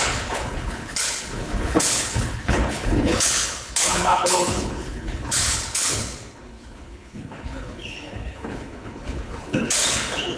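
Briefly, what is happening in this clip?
Longsword sparring in a large hall.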